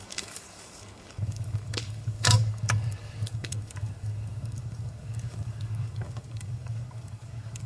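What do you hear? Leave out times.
A small wood fire of shavings and kindling crackling, with scattered sharp pops.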